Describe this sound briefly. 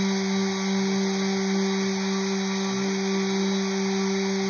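Festool random-orbit sander fitted with a wool buffing pad, running steadily against a flat workpiece with an even motor hum.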